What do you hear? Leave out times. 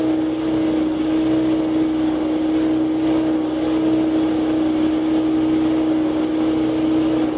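Small bench metal lathe switched on with a click or two.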